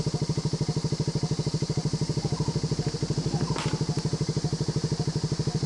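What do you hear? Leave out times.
A vehicle engine idling steadily.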